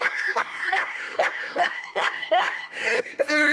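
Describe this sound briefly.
High-pitched laughter.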